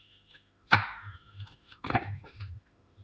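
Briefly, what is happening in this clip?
Packaging crinkling and rustling as a canvas board is unwrapped, its plastic wrap and paper cover sheet handled: irregular crackles with sharp clicks and taps.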